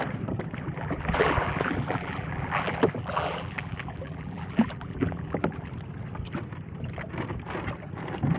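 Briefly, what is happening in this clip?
Sea water splashing and sloshing against a small fishing boat's hull, with scattered knocks and rustling as the fishing net is handled at the side of the boat.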